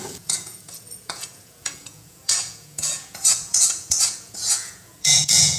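Metal spoon scraping and knocking against metal cookware as fried onions and chillies are scraped from the pan into a pot of cooked greens and dal. A few faint clicks give way, about two seconds in, to a run of short scrapes about two to three a second, with the loudest clatter near the end.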